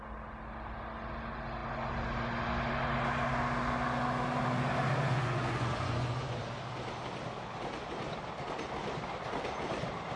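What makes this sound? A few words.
passenger train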